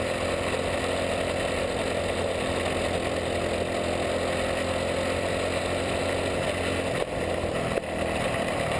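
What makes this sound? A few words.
kart engine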